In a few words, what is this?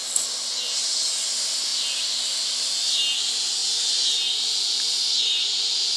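insects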